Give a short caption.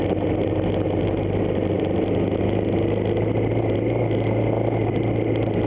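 Off-road motorcycle engine running continuously while riding a rough dirt track, its revs rising and falling, with frequent rattling clicks from the bike over the bumps.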